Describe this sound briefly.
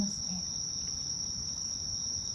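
Crickets trilling in one steady, high, continuous tone.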